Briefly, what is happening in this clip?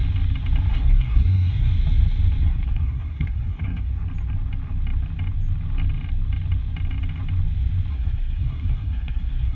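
Wind rushing and buffeting over the microphone of a camera mounted on a hang glider's wing in flight: a steady low rumble with a crackly rush on top.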